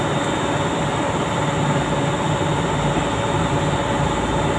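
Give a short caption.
A steady machine drone: a constant hum with a few fixed tones over a hiss, unchanging in level throughout.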